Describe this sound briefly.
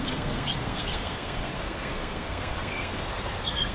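Small rocky forest stream rushing and splashing steadily over stones.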